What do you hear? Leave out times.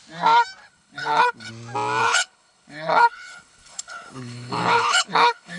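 Canada goose calling: loud, rapid runs of honks and clucks with short pauses between them.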